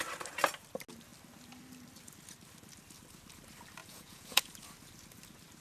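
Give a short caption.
Cleaver blades cutting raw beef on a wooden chopping block.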